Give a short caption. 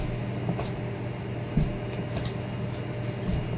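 Steady low hum with irregular soft taps and knocks from a weighted foot touching down on an exercise mat during standing hip abductions with ankle weights.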